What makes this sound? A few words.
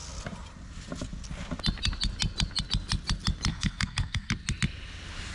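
knocking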